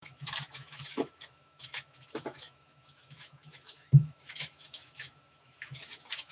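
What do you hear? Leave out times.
Cardboard trading-card hobby boxes being slit open, and foil-wrapped card packs pulled out and handled: an irregular run of crinkling, rustling and tapping.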